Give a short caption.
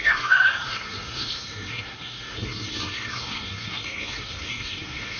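Birds calling.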